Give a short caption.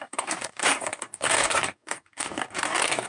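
Clear plastic packaging crinkling and rustling as it is handled and a blanket is pulled out of it.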